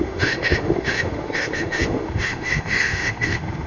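Aerosol cleaner sprayed through a straw nozzle into an idle air control valve: a quick series of short hissing squirts, the longest about half a second near three seconds in, stopping shortly before the end.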